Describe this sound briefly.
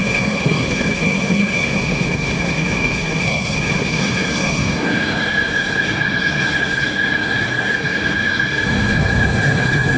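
Dassault Rafale's twin Snecma M88 jet engines running at ground idle while the fighter sits and taxies: a steady, high whine over a rush of noise.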